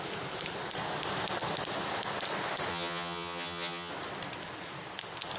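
Campfire crackling: a steady hiss with many irregular sharp pops as the burning wood throws sparks.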